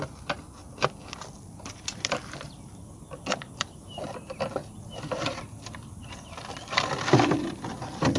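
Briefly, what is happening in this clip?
Irregular clicks, rattles and knocks of a clear plastic jar and a metal snake hook being handled on gravelly ground as a cobra is tipped out.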